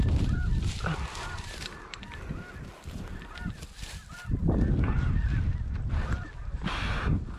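Geese honking in short calls repeated every half second or so, over a low rumbling noise that eases off in the middle and comes back from about four and a half seconds in.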